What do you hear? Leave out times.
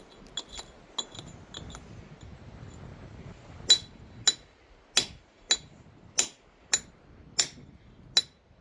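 Sheep and goats bleating.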